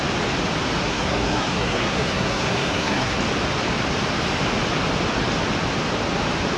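Heavy monsoon rain falling steadily on wet concrete and the track, an even, unbroken hiss.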